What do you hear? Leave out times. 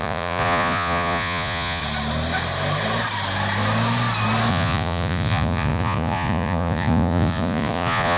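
Race semi-truck's diesel engine revving hard while its rear tyres spin and skid through donuts.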